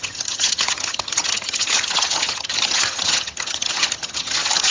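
Plastic packaging of a diamond painting kit's drill bags crinkling and crackling irregularly as it is handled and opened.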